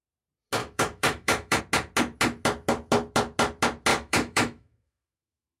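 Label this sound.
hammer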